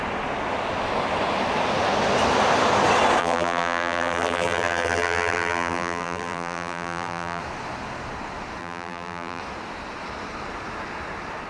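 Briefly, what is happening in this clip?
A motor vehicle passes close by.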